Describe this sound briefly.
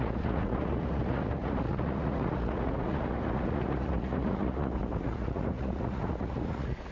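Wind rushing over the action camera's microphone while riding an electric mountain bike on a dirt trail, mixed with tyre rumble and rattle from the bike.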